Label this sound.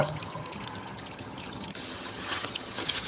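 cling film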